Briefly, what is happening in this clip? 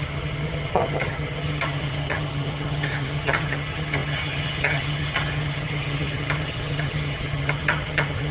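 A metal spoon stirring and scraping the bottom of a stainless steel sauté pan, with irregular clicks against the pan, while balsamic vinegar sizzles faintly in the hot pan. This is deglazing: the stirring lifts the caramelized brown bits off the pan bottom.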